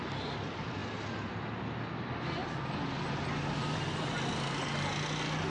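Road traffic noise, with a vehicle engine hum growing slightly louder over the second half.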